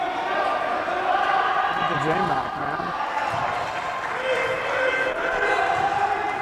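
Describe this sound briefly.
A basketball bouncing on a hardwood gym floor during wheelchair basketball play, with players' voices calling out on the court.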